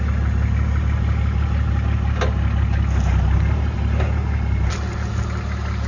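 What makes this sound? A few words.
vehicle engine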